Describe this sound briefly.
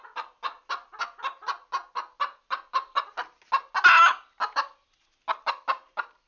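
A hen's egg-laying cackle.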